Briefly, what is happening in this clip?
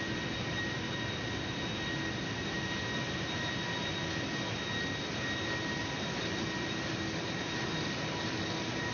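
Steady machinery noise of a large ship's engine room with the main engine and propeller shaft running, a dense even din with several constant high whining tones over it.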